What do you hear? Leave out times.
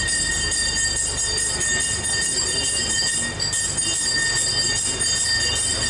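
Two-foot-gauge locomotive, converted from steam to diesel, passing close by with a continuous high-pitched metallic squeal of wheels on the rails.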